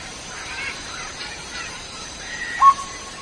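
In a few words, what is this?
bird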